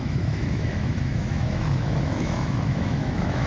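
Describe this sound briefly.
A pack of motocross dirt bikes' engines running together in a loud, continuous din as the bikes queue past.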